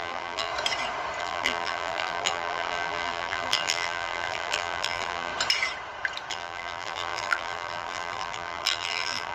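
A metal spoon stirring a thin liquid sauce in a ceramic bowl, with irregular clinks of the spoon against the bowl over a steady hiss.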